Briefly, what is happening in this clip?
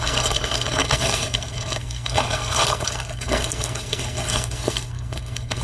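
Clear plastic bag crinkling as it is pulled open by hand around a yarn cake.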